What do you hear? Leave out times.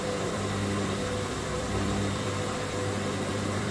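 Hoover front-loading washing machine turning a heavily foamed load at low drum speed.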